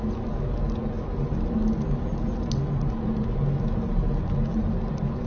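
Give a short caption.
Dark ambient horror soundscape: a steady low drone with faint, scattered clicks and ticks above it.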